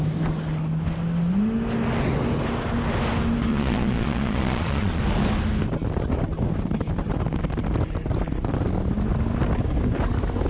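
Yamaha FX HO WaveRunner's four-stroke engine running at speed. Its note steps up in pitch about one and a half seconds in as the throttle opens, eases off around the middle and climbs again near the end. Water spray hisses off the hull, with wind on the microphone.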